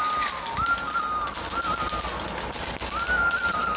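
Mustard seeds spluttering in hot sesame oil in an iron kadai: a dense run of small pops and crackles as the seeds burst, the sign that the oil is hot enough for tempering. A thin, wavering high tone runs alongside.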